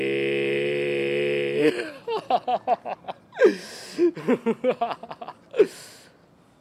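A man's voice holds one long, steady 'aaah' for about two seconds, then breaks into short choppy laughter with breathy gasps. It stops about five and a half seconds in.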